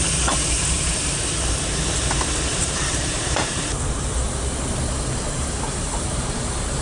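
Hot oil sizzling steadily as gujiya pastries deep-fry in a kadai, with a few faint clicks. The hiss turns a little duller about four seconds in.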